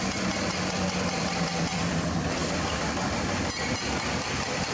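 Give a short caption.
Self-loader truck's diesel engine running steadily under load as the truck, carrying an excavator, creeps slowly uphill.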